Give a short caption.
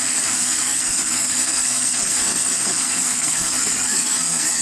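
A kitchen food processor's motor running steadily, whipping instant coffee, sugar and hot water into a thick dalgona foam.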